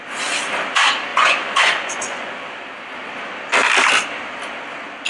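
Kitchen equipment being moved and set down on a stainless steel work counter: a few sharp knocks, then a quick rattling clatter of several clacks about three seconds in as a metal mandoline slicer is handled.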